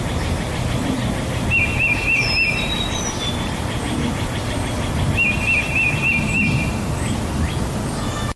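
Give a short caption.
Birdsong over a low steady background rumble.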